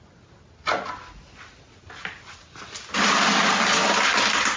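A sharp click about a second in, then about two seconds of loud rattling and grinding of pea gravel being scooped up by hand.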